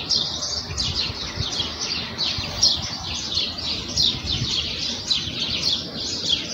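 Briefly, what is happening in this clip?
Many birds chirping at once: a dense, steady run of short, high calls.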